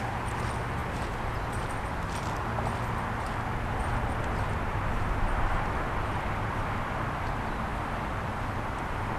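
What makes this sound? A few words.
footsteps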